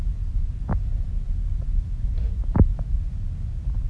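A steady low hum runs throughout, with a few short, soft knocks from a marker and a small paper card being handled. The loudest knock comes near three seconds in.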